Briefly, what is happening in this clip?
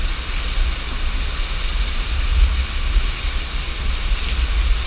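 Wind buffeting the microphone in a gusting low rumble, over a steady hiss of falling water from a small waterfall.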